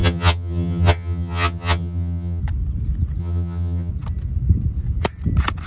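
Sharp mechanical clicks from the controls of an Academy FNS-9 airsoft pistol being worked by hand: a quick run of clicks in the first two seconds, one more a little later, and four in quick succession near the end.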